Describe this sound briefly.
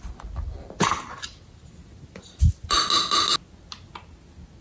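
Small plastic topping containers being handled and emptied: sharp plastic clicks and snaps of lids, and several short rattling, rustling stretches of glitter, clay sprinkles and confetti being shaken and poured out.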